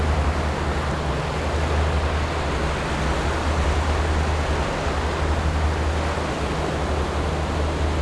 頭城鎮外澳里, Yilan County - In the beach
Hot weather, In the beach, Sound of the waves, There are boats on the distant sea
Zoom H6 MS+ Rode NT4